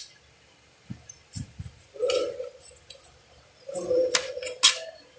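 Small knife cutting a lemon on a plate: a few sharp clicks as the blade meets the plate, the last two close together near the end. Between them are two short low humming sounds, the loudest things in the stretch.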